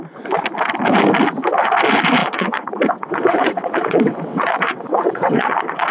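Wind buffeting the camera's microphone outdoors, an uneven rushing noise that starts just under half a second in and keeps going.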